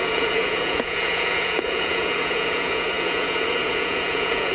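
Steady static hiss from a Voyager VR9000 CB radio's speaker as it is tuned across the 11-meter band on upper sideband, with no clear station coming through. Two sharp clicks sound about one and two seconds in.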